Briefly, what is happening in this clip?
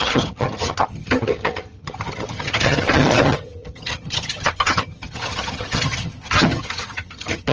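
Rummaging through boxes and drawers of small parts: irregular clattering and rattling of small hard objects.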